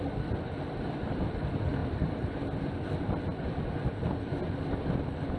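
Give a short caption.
Steady rush of wind on the microphone of a camera riding on a road bike at about 27 mph, mixed with the hum of tyres on tarmac.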